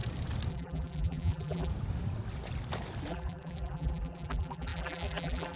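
Wind buffeting the microphone, a heavy steady rumble, with waves slapping against a small boat's hull. Water splashes as a landing net is worked through the surface, most plainly from about four and a half seconds in.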